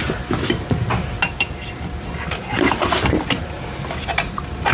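Scattered light metallic clicks and clinks of a steel punch being picked up and set against the oil pump in the transmission's bell housing, with a cluster of louder taps near the middle.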